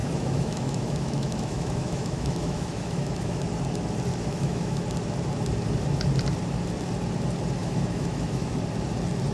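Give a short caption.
Car driving on a wet road, heard from inside the cabin: a steady engine hum and tyre noise, with a few brief swishes now and then.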